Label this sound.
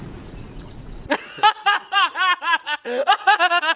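explosion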